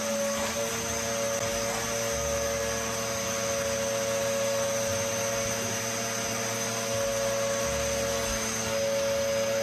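Upright vacuum cleaner running steadily, a constant motor whine, as its hose wand is worked over sofa upholstery.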